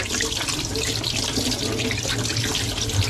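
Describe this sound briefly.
Kitchen tap running into a stainless-steel sink while sticky bread dough is washed off the hands.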